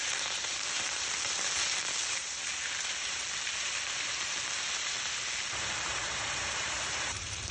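Marinated beef bulgogi (thinly sliced ribeye with onions and carrots) sizzling loudly in a hot nonstick skillet as it is turned with tongs. The steady frying hiss eases a little a couple of times as the marinade cooks down.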